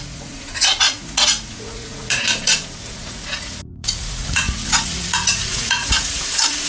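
Onions and leek sizzling in hot oil in a frying pan while a wooden spoon stirs and scrapes them, then, about halfway through, a fork scraping chopped tomatoes off a plate into the pan. The result is a series of short, sharp scrapes and clinks over the frying hiss.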